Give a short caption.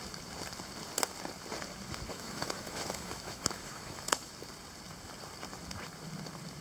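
Footsteps crunching through dry fallen leaves on a forest floor, with a few sharper cracks of twigs underfoot.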